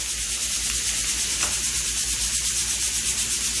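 Diced onions and oregano frying in a nonstick pan over a gas burner, sizzling steadily.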